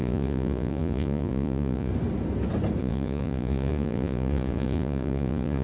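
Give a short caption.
Airbus A320 cabin: the steady, low rumble of the jet engines and airflow heard from inside.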